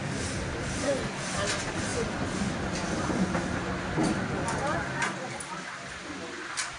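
Busy hawker food court ambience: a steady hubbub of people talking, with scattered voices and a few sharp clinks and clatters.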